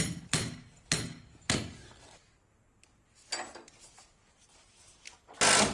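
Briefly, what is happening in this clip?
Cordless drill driving screws into wooden brace lumber.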